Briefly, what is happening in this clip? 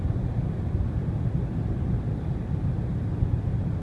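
Steady low rumble of a car driving at highway speed, engine and tyre noise heard from inside the cabin.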